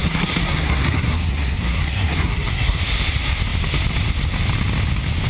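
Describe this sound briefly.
Steady rush of high-speed air through an indoor vertical wind tunnel's flight chamber.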